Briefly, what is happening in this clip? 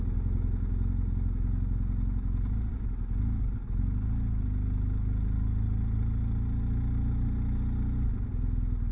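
BMW R 1250 GS Adventure's boxer-twin engine running steadily at low road speed, heard from on the bike with wind and tyre noise.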